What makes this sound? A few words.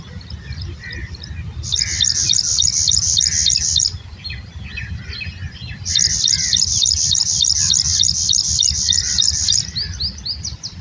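bird call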